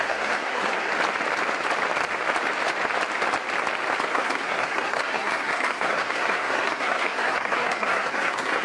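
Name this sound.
audience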